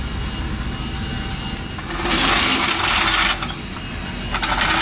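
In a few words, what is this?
car stand casters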